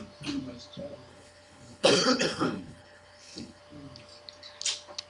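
Scattered, faint voices in a classroom, in short bursts, with one louder burst a little past one and a half seconds in.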